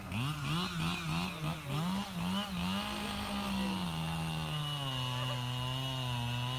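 Echo CS-7310P two-stroke chainsaw revved in quick throttle blips for about three seconds, then held at full throttle. It settles a little lower in pitch as it cuts through a squared timber beam, with a brief dip near the end.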